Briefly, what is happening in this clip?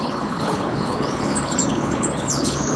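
Birds chirping over a steady background hum. It is a recorded ambience that loops.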